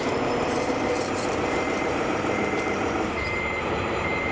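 Reversing beeper of a radio-controlled truck, sounding four evenly spaced high beeps about a second apart from partway in, over a steady mechanical din.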